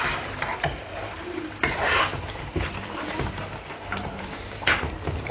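Metal ladle stirring thick porridge in a cooking pot. It scrapes and knocks against the pot, with three louder scrapes and small clicks between them.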